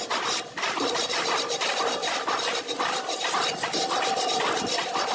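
Hand scraping or rubbing on a spiked metal grille in quick, uneven strokes that run on throughout.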